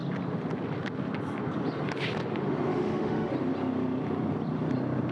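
Street noise with wind buffeting the microphone: a steady rough rumble of traffic and wind, with scattered small clicks.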